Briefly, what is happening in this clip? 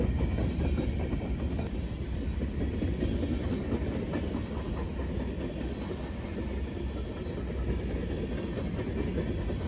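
Freight cars of a BNSF grain train rolling past at close range: a steady, loud rumble of steel wheels on the rails.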